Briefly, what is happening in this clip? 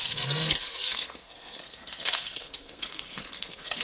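Domestic pigeons flapping and fluttering their wings in several short bursts as they are caught and handled by hand, with light scuffling on the straw.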